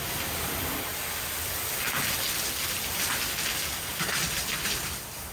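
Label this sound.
spray wand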